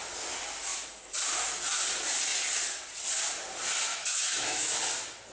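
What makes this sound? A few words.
trowel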